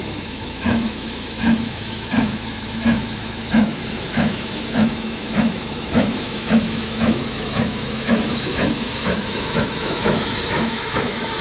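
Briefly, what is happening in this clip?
BR Standard Class 9F 2-10-0 steam locomotive no. 92212 working a train, its exhaust beats quickening as it gathers speed, over a steady loud hiss of steam escaping around the cylinders.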